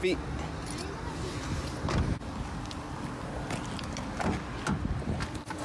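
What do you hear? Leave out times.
Car doors being opened and shut as people get into the car: a string of thuds and knocks.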